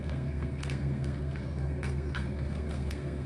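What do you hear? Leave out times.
Sticky slime clicking and popping as a foam squishy cake layered with slime is squeezed in the hand: a scattering of small sharp clicks over a steady low hum.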